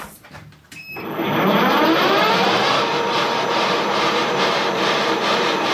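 Metal lathe switched on about a second in, its spindle running up to speed with a rising whine, then running steadily.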